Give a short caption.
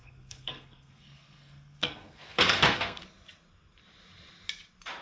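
Hand-work at a workbench.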